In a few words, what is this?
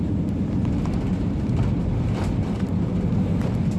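airliner cabin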